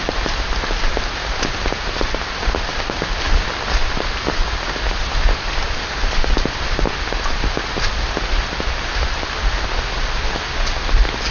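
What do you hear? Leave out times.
Rain falling on dense rainforest foliage and a muddy trail: a steady hiss of rain with many sharp, close drop hits on leaves.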